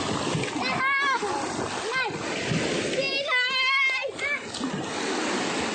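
Children splashing in shallow seawater, with high-pitched children's shouts and squeals over it, the longest a held cry around the middle.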